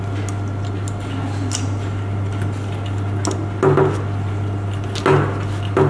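Hard plastic clicks and knocks from a snorkel's keeper clip and a diving mask being handled and fitted to the mask strap. There are three sharp clicks in the second half, over a steady low hum.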